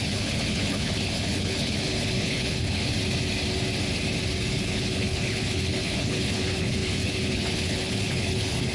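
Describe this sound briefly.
Combine harvester running steadily while its unloading auger pours shelled corn into a grain cart: a constant heavy rumble with a steady hum over it.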